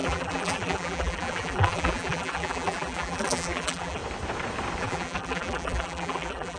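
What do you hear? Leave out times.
Steady rain falling, with louder spells of drops striking close by a few times.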